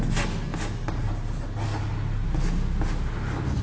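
Chalk on a chalkboard: a series of short, faint scratches and taps as small line strokes are drawn.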